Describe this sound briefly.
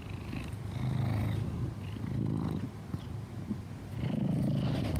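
Orange tabby cat purring while being petted, the purr swelling and fading with each breath.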